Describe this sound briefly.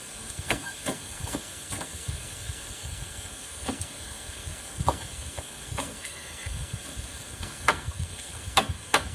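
Bamboo being worked by hand: scattered knocks and taps as poles are fitted into a wall frame.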